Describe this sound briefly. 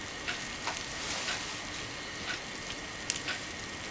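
Home-made hot-wire foam cutter at work, its wire being drawn slowly through a styrofoam block by a pulley-and-lever rig.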